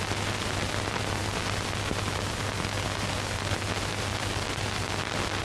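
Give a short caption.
Steady hiss with scattered faint crackles over a constant low hum.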